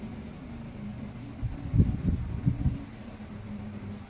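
Steady low hum of room noise with a faint hiss, broken by a few soft, low thumps around the middle.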